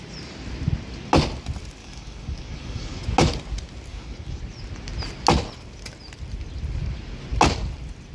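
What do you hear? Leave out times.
Sledgehammer striking a dry, dead tree trunk to break it up for firewood.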